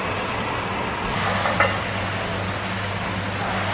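Steady rushing room noise of a gym with a constant low mechanical hum, and a faint knock about two seconds in.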